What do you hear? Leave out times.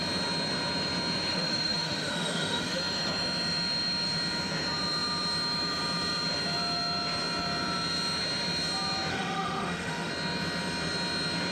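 Union Pacific 844, a 4-8-4 steam locomotive, standing still under steam: a loud, steady hiss with a high, even whine over it.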